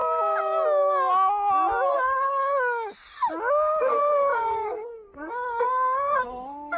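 Two Alaskan malamutes howling together in long, overlapping howls that glide up and down in pitch. The howls break off briefly about three seconds in and again about five seconds in.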